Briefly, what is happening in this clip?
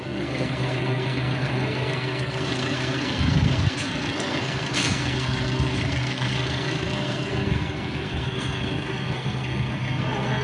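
Street ambience under snowfall.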